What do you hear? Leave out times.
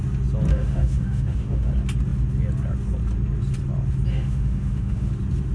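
Cabin noise of an Airbus A330-243 taxiing: a steady low rumble from its Rolls-Royce Trent 700 engines and the wheels rolling on the taxiway, with faint voices in the cabin.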